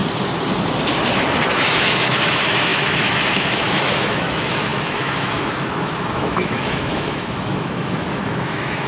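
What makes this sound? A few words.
wind noise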